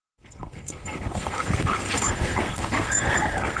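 A dog sniffing and panting with its nose down a gopher hole: quick, irregular noisy breaths. It starts about half a second in and grows louder.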